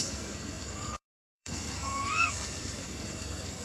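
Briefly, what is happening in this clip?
Young macaque giving short squeaky cries that rise and fall in pitch, three of them.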